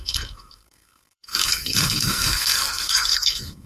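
Aerosol spray-paint can hissing for about two seconds as blue paint is sprayed onto the edges of a book's text block.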